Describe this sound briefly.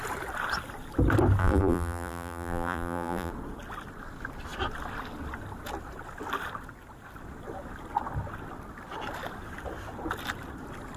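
Water rushing and slapping along the hull of a small outrigger fishing boat under way on choppy sea, with wind rumbling on the microphone.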